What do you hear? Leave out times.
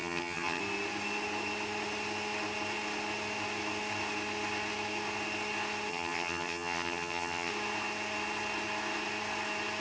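Countertop electric blender running, blending a fruit, carrot, ginger and yogurt smoothie.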